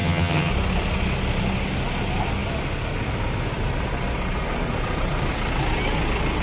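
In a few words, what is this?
truck engine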